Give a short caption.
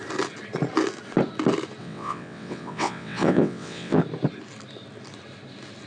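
Close-up crunching of Triscuit crackers being bitten and chewed, in irregular crisp crunches.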